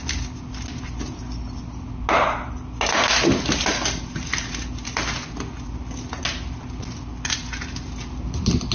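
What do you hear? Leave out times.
Plain powder blocks crushed by hand: irregular crunches and crackling crumbles.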